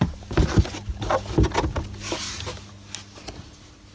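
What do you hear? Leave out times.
Handling noise as a phone camera and a rubber shark hand puppet are moved about.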